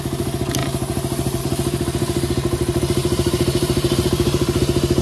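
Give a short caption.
KTM Duke 200's single-cylinder engine running in gear, spinning the rear wheel on a stand as the drive chain runs through a cleaning brush. A steady, rapid pulse that grows gradually louder.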